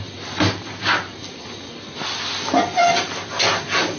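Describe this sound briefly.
Hand tools working a sheet of sunmica laminate: bursts of scraping and rubbing strokes with occasional sharp knocks, in irregular spells with quieter gaps between.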